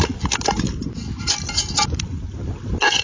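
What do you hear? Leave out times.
Repeated scraping and clinking as a metal utensil scrapes dried sea-salt crust from the bottom of a metal pan.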